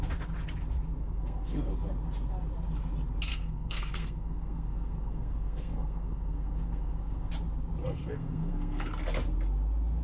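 Diesel engine of an articulated DAB city bus idling at a stop, with scattered sharp clicks and rattles from the cab. Near the end the engine note rises as the bus pulls away.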